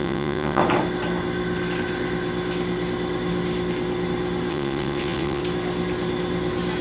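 Steady machine hum with a brief knock about half a second in.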